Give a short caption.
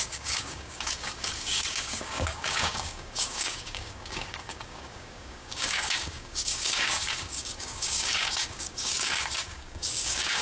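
A paperback book being handled, opened and its pages turned.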